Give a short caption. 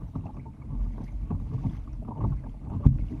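Sea kayak paddling: an Ocean Kayak Prowler Elite 4.5 sit-on-top being paddled through choppy water, with irregular paddle-blade splashes and water slapping the hull over a low wind rumble on the camera mic.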